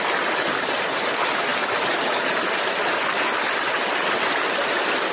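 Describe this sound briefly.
Shallow stream spilling over a small rock ledge: a steady rush and splash of running water, bright, with little low rumble.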